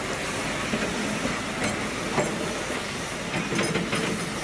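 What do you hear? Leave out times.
VR Class Tk3 'Pikku-Jumbo' steam locomotive passing close by at low speed with its train, steam hissing, growing louder as it approaches.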